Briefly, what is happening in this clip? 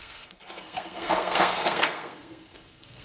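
Kitchen handling noises.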